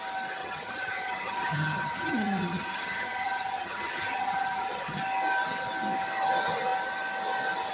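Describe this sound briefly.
Handheld hair dryer with a comb attachment running steadily: a rush of air with a steady high whine from the motor.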